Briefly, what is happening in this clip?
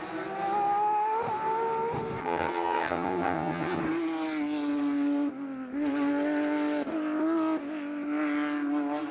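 Rally car engines at high revs passing at speed on a closed stage, the engine note climbing and dropping again and again with gear shifts and lifts off the throttle.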